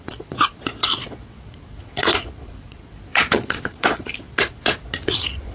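Metal spoon stirring a thick creamy paste in a ceramic bowl: soft, irregular clicks and scrapes against the bowl, coming in short bunches with pauses between.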